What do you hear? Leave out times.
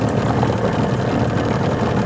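Steady low rumble in a small open boat.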